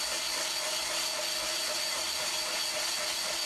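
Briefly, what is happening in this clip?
Van Norman 777 boring bar running steadily, its cutter turning inside an engine cylinder and taking a thin cut off the cylinder wall to bore it oversize. A high steady whine rides over the machine's hum.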